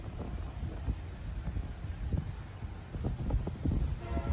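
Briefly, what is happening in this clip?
Diesel freight locomotive's air horn sounding the grade-crossing signal: long, long, short, long.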